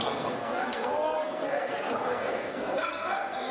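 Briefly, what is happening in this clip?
Live basketball in a gymnasium: a ball bouncing on the hardwood court, with short knocks throughout and a steady mix of players' and spectators' voices echoing in the large hall.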